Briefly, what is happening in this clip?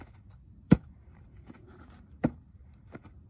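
A large knife driven hard, point-first, into a level IIIA Kevlar soft-armor vest lying on the ground.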